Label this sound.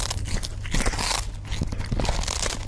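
crunching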